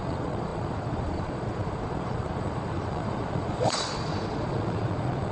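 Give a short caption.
A golf tee shot.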